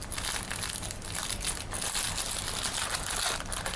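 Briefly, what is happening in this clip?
Paper packaging being opened: a sticker seal peeled from a small cardboard jewellery box and black tissue paper crinkling and tearing as a charm is unwrapped. Scattered sharp clicks among the rustling.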